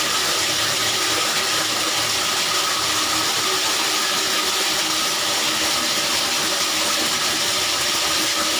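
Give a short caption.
Electric drum-type drain-cleaning machine running steadily, its motor turning the spiral cable down a blocked bathroom floor drain.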